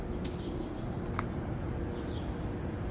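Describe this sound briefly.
Birds chirping faintly now and then over a steady low background rumble.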